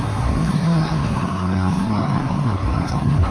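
Engine of an open-air sightseeing trolley running with a steady low hum.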